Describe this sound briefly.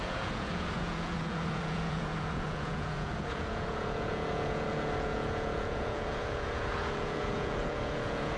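Kawasaki GT 550's air-cooled inline-four engine running on the move at a steady cruising pace, with wind noise underneath.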